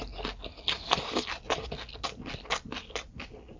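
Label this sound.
chewing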